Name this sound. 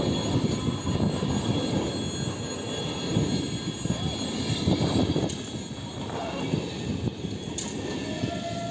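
train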